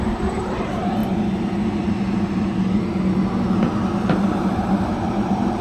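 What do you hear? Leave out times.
A steady engine drone with an even, unchanging pitch.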